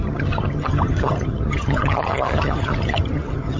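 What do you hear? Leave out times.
Small sea waves lapping and splashing close to the microphone, over a steady low rumble of wind and water.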